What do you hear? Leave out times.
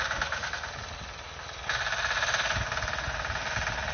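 Sears garden tractor's 6 hp single-cylinder air-cooled diesel engine running under load while plowing snow, its sound rising and falling in loudness.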